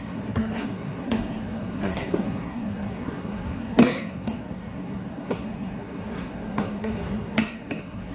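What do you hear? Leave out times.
Spoons and chopsticks clinking and scraping against ceramic bowls and plates during a meal, in scattered sharp clicks.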